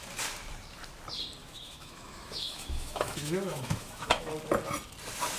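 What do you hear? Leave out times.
Scattered knocks and clinks of cooking utensils against pots.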